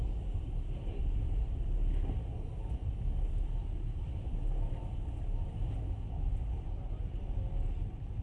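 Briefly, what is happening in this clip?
Steady low rumble of a passenger train running along the track, heard from inside the carriage.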